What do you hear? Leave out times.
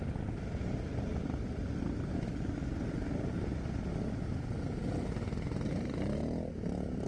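Many Royal Enfield motorcycles running at low speed together in a packed group, a steady mix of engine sound with no single bike standing out.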